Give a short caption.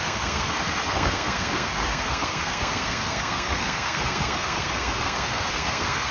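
Steady rush of fast-flowing river water, with white water breaking close by.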